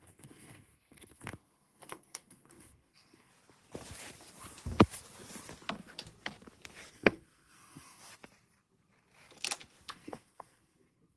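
Handling noise from a handheld camera being carried and swung about: scattered clicks, knocks and rustles, the loudest knock about four and a half seconds in.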